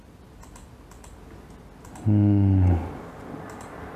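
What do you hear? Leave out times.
Computer mouse clicking a handful of times.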